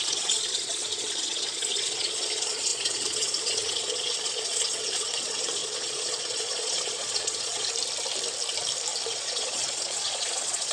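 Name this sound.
noise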